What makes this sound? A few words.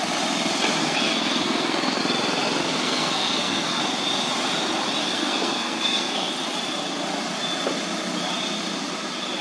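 vehicle engine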